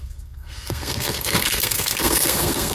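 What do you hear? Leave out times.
Costume jewelry being rummaged through: a plastic bag crinkling and strands of glass faux-pearl beads clattering.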